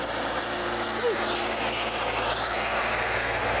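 A loaded medium diesel truck drives past close by, its engine running steadily under load with tyre noise on the asphalt.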